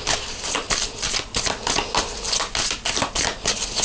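A tarot deck being shuffled by hand: a rapid, continuous run of soft card-on-card flicks and slaps.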